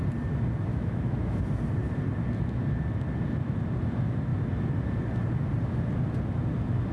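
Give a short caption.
Interior running noise of a JR Central N700A Shinkansen heard from inside the passenger cabin: a steady, even rumble with a faint high whine held at one pitch.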